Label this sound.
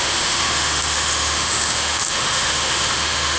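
skidder engine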